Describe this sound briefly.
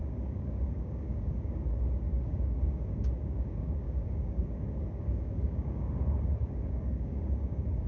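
E6-series Komachi shinkansen train running on the line, heard inside the passenger cabin as a steady low rumble.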